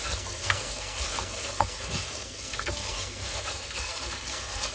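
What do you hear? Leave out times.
Plastic-gloved hands rubbing raw chicken breasts with lemon halves in a glass bowl of liquid, a steady wet handling sound with small clicks.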